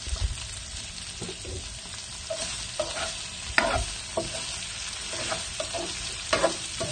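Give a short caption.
Pork chunks, already simmered tender, sizzling as they fry in hot oil in a nonstick pan. They are stirred and turned with a spatula that scrapes and taps the pan now and then.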